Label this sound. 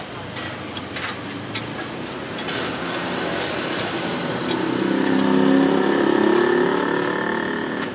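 frying, vehicle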